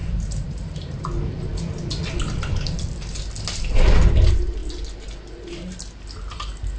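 Hands working an oily chermoula marinade into a whole fish in a glass bowl: wet squelching and small clicks, with one louder wet smack about three and a half seconds in.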